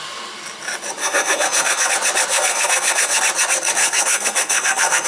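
A flat file worked back and forth across the edge of a white 3D-printed plastic part, smoothing the print. It starts as soft rubbing, then after about a second turns into fast, even rasping strokes, about six a second.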